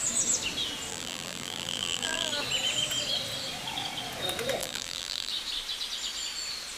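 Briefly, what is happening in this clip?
Small birds chirping and twittering on and off, short high calls scattered throughout, over faint background hiss.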